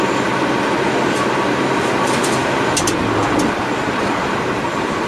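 Steady room noise with light metal clicks and taps from hand work inside a grandfather clock case as the chime parts are fitted; one sharper click right at the start, then a few fainter ones scattered through.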